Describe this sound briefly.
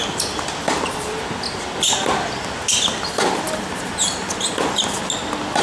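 Tennis ball being served and rallied on a hard court: sharp pops of rackets striking the ball and the ball bouncing, more than a dozen of them at irregular spacing, with short high squeaks in between.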